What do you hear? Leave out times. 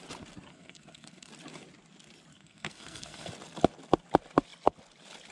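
Running river water over rocks, with rustling handling noise.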